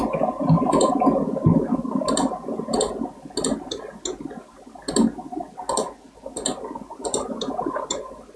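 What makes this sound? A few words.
computer mouse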